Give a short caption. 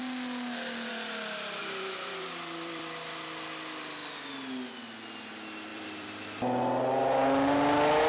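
Nissan GT-R R35's 3.8-litre twin-turbo V6 on a four-wheel-drive chassis dyno. First the revs fall away with a high whine winding down.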